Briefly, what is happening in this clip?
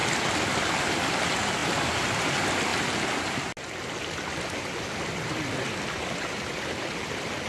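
River water flowing in a steady, even rush.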